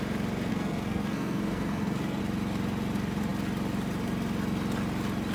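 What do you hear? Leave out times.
Riding lawn mower's engine running steadily, holding one even speed with no revving.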